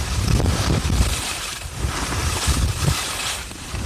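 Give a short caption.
Rushing wind buffeting the phone's microphone during a ski descent, with the hiss of skis sliding and scraping over snow swelling and fading with each turn.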